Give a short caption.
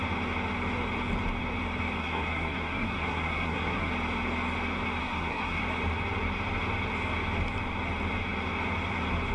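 Steady in-cab drone of a vehicle driving at motorway speed: engine hum together with tyre and road noise on a wet, slushy surface.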